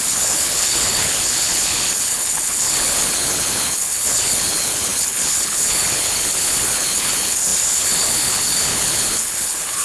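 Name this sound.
angle grinder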